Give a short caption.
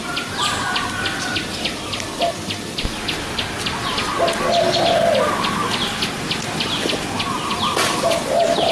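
Birds calling.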